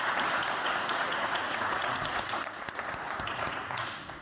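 Audience applauding. The clapping thins out and fades away over the last couple of seconds.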